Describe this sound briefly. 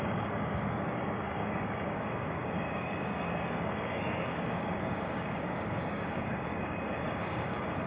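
ROPA self-propelled sugar beet harvester running steadily: a continuous, even mechanical rumble with a faint steady high whine.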